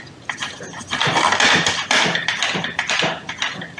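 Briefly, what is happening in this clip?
Work-bench handling noise: a screwdriver and small copier fuser parts clicking and clattering as they are picked up and set down on a plastic-covered surface.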